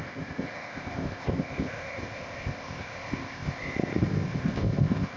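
Wind buffeting the microphone in gusts, over the steady, faint drone of a small passenger boat's outboard motor cruising across the water.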